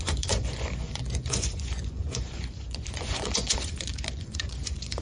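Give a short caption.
Dry birch bark being scraped and peeled from a birch trunk with a knife: crinkling, tearing and crackling, with scattered sharp clicks.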